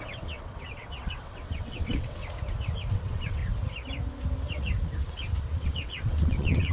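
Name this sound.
bird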